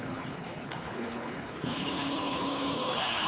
W 42nd St, New York, NY, USA - Ping Pong at Bryant Park
A ping pong match at Bryant Park.